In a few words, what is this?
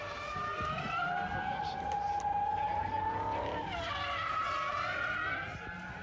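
race car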